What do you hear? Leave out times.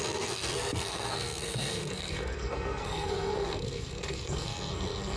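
BMX bike riding a concrete skatepark bowl: faint tyre rolling on the concrete with a few sharp knocks.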